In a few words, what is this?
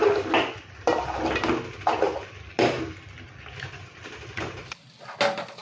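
spoon and pot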